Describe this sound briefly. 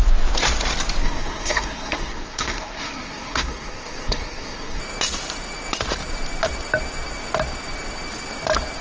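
Small hatchet chopping a wooden branch.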